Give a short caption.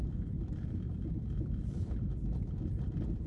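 Steady low rumble of a car driving over cobblestones, heard from inside the cabin, with scattered small clicks and rattles.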